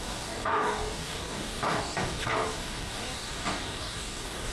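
Steady hiss from a standing steam locomotive, with five short knocks, the loudest about a second in.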